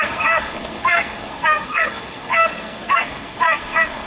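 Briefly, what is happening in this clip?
Geese honking.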